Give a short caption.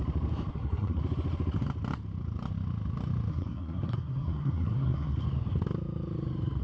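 Dirt bike engines running at low speed on a rough trail.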